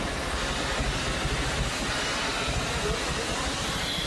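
Amusement-park train's steam-style locomotive rolling past close by, a steady rumble of its wheels on the track.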